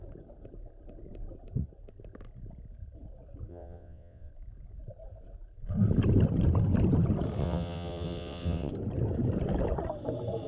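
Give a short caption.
Scuba diver breathing through a regulator underwater.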